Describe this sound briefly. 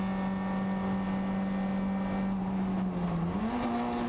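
Small-class race car's engine, heard from inside the cabin, running hard at high revs in a steady drone.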